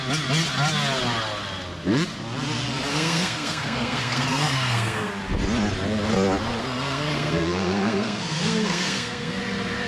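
Dirt bike engines revving, their pitch rising and falling as the throttle opens and closes, with one sharp rise about two seconds in.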